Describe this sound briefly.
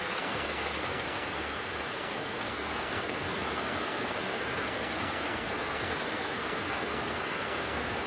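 Heavy surf breaking and churning, a steady loud rush of water noise.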